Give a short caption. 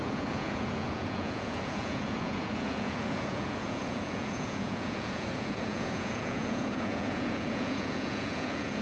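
Boeing 777-300ER's twin GE90 jet engines running at taxi power, a steady jet rumble and whine.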